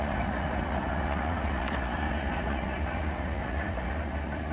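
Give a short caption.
Empty oil train of tank cars rolling away on the rails.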